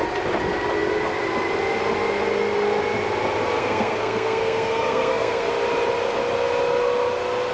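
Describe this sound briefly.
Tokyu 8500 series train's traction motors and gearing whining loudly under the floor as the train accelerates.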